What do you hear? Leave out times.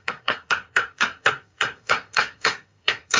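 Soft-faced mallet tapping a steel plug to seat it in a milling vice's base.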